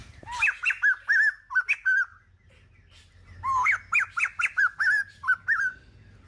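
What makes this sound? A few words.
laughingthrush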